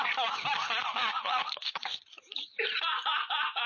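Men laughing hard together, in a long burst, a short break about two seconds in, then more laughter.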